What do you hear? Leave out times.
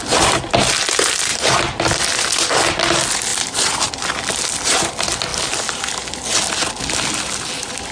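Crunchy foam-bead slime (floam) being stretched and squeezed by hand, giving dense crackling with louder crunchy bursts and quieter stretches between.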